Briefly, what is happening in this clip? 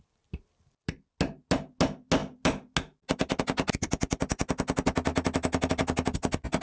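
Hammer striking a pin punch against the rusty insert of a Zippo lighter on a steel anvil, driving out a pin.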